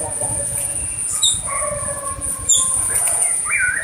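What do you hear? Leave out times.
A flock of ground-feeding birds calling softly to each other: a continuous low chatter of short gliding calls.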